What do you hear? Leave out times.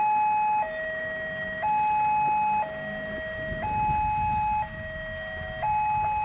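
Railway level-crossing warning siren sounding a two-tone hi-lo warble.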